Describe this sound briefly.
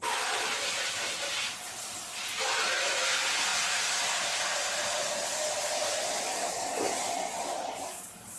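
Kitchen tap running, water rushing into a pitcher as it is rinsed out.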